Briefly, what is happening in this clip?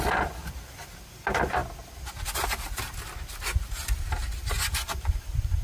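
Hollow bamboo poles knocking and clattering against one another as they are laid and shifted into place, with irregular sharp knocks and stretches of rubbing and scraping as the poles slide over each other.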